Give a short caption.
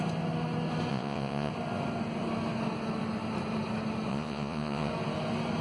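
The Scania DC9 five-cylinder diesel engine of a Scania K230UB city bus running at a steady, constant pitch, heard from inside the passenger cabin.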